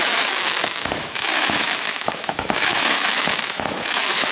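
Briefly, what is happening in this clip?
Firework barrage cake (Frenzy, a 90-shot barrage) firing.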